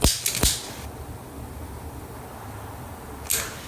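Metal lighter clicking as it is used to burn and seal the cut end of the paracord. Three sharp clicks come in quick succession just after the start, and two more come near the end.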